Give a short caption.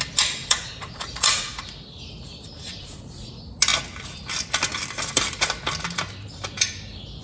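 Sharp metallic clicks and knocks, with a run of rapid ratchet clicking, as a 12mm socket wrench tightens the bolts holding a metal skid plate. A steady low hum runs underneath.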